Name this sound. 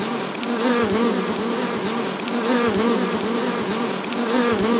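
drone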